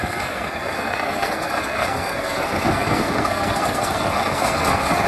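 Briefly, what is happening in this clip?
Ford farm tractor engine running as the tractor drives up a dirt track, growing steadily louder as it approaches.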